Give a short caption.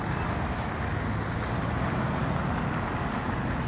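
Road traffic with a heavy diesel truck, a Scania tractor unit hauling a bulk tanker trailer, moving through a junction among passing cars. The engine note rises and falls as it pulls away.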